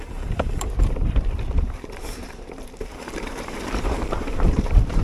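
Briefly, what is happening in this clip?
Mountain bike rolling fast down a rocky gravel trail: tyres crunching over loose stones, with scattered small knocks and rattles from the bike.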